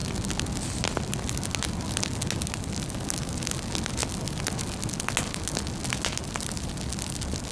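Wood fire crackling in a fireplace: irregular sharp pops and snaps over a low steady hiss. The loudest pop comes about a second in, and a few more cluster a little past the middle.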